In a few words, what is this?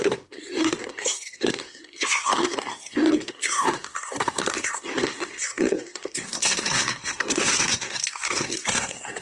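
ice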